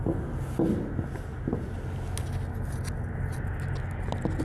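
Boots knocking on a trailer's metal rear step and floor as a person climbs up into an empty trailer: a few separate knocks, the loudest about a second in, over a steady low hum.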